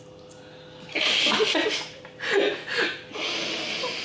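Stifled laughter and snorting breaths, muffled behind a hand over the mouth, from someone struggling through a foul-tasting snack. Two short bursts come about one and a half and two and a half seconds in, then a long breathy exhale.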